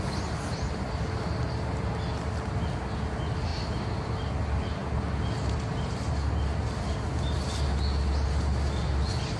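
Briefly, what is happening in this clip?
Outdoor ambience.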